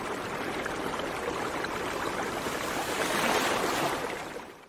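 Steady rushing noise of earthquake shaking, swelling about three and a half seconds in, then fading out and cutting off abruptly near the end.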